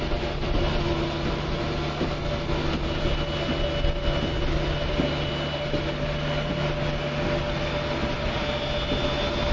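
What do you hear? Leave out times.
Ultra Heavy-lift Amphibious Connector prototype, a tracked amphibious vehicle, crawling past close by. Its engine runs with a steady deep hum while its large track pads clatter and rattle over the ground.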